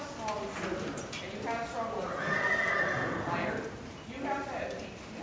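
Horse whinnying in several calls, the longest and loudest about halfway through.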